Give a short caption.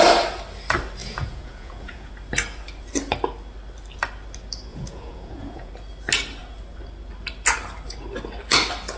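Close-miked eating sounds: a person chewing pounded yam with slippery ogbono soup eaten by hand.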